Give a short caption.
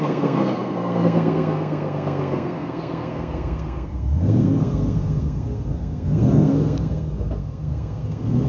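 Ford Mustang engines revving through aftermarket exhausts, in three clips. First comes a 2014 Mustang GT's 5.0 V8 with an off-road H-pipe, held high and steady.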